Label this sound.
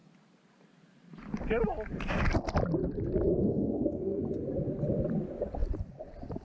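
water splash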